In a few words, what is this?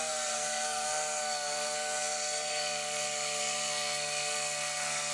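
brush cutter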